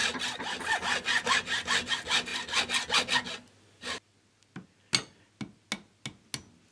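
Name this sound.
hacksaw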